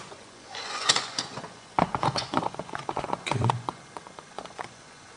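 Handling noises on a tabletop: scattered light clicks, a brief scrape about half a second in, then a quick run of small clicks and taps as a thin metal solder-paste stencil and a taped PCB frame are moved about.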